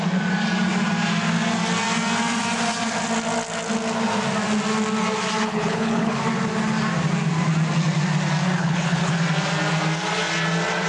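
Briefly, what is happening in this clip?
Mini stock race cars' four-cylinder engines running at racing speed around an oval, a continuous drone whose pitch rises and falls slowly as the cars come around the track.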